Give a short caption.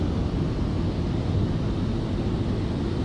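Automatic car wash air dryers blowing on the car, heard from inside the cabin as a steady, even rush of air.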